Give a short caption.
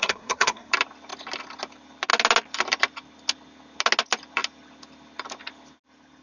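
Steel pin punch tapped with a small hammer, metal on metal, driving pins out of a Mauser 98 trigger guard.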